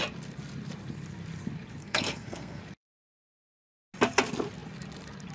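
Seasonings going into a stainless steel bowl of raw chicken feet: sharp taps and clicks over a low steady hum, in two short stretches with a dead-silent break between them.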